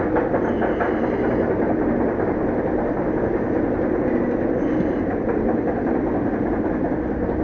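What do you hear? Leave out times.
Roller coaster chain lift rattling steadily as the floorless coaster train is hauled up the lift hill.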